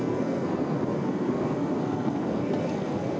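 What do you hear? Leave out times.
Boeing 737-200 cabin noise in flight: the steady roar of its Pratt & Whitney JT8D turbofan engines and airflow heard from a seat over the wing, with a faint steady high whine over it.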